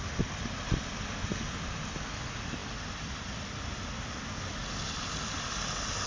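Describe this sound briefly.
City bus driving past close by.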